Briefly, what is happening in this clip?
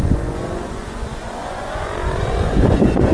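Electric 700-size RC helicopter on a 6S battery, flying overhead at low rotor head speed: a soft whir of rotor and motor, with faint tones that slide in pitch as it passes.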